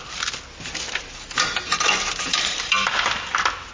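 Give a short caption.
Metal tools clicking and scraping against a wheel hub as a screwdriver and circlip pliers work the front wheel bearing's retaining circlip out of its groove.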